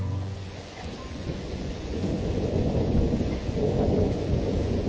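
Thunderstorm: rolling thunder over steady rain. The rumble swells after about two seconds in.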